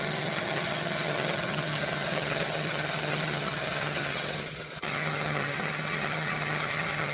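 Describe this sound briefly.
Vertical milling machine running a large face mill across a motorcycle bottom yoke, skimming its surface: a steady machine drone under continuous cutting noise.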